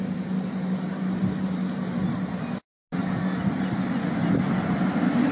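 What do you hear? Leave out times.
A vehicle engine running with a steady low hum under a constant rushing of wind on the microphone.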